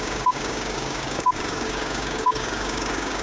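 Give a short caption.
Film countdown leader.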